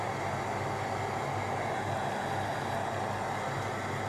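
Handheld hair dryer running steadily on a low heat setting, blowing air onto a damp, freshly glued paper page to dry it.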